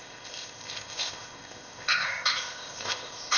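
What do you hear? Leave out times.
Steel spoon scraping and knocking against an aluminium wok while stirring sugar as it melts for caramel.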